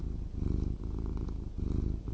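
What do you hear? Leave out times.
Kitten purring steadily as it is petted.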